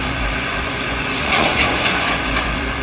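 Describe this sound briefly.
Outdoor traffic and machinery noise: a steady low rumble of heavy vehicles.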